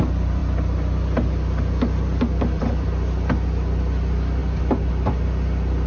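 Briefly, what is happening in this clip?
An engine on the bin-washing rig runs steadily with a low hum.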